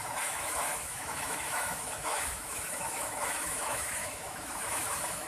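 A tall waterfall rushing steadily, a continuous hiss of falling water, with a brief louder swell about two seconds in.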